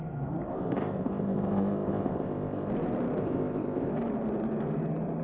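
Crowd in a school gym cheering and shouting during a basketball game, swelling about half a second in and staying loud. A short, high squeak sounds near the start.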